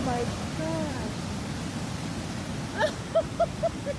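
Heavy surf breaking on a beach, a steady roar of crashing waves. Voices cry out over it in the first second, and a quick run of short, laugh-like bursts comes about three seconds in.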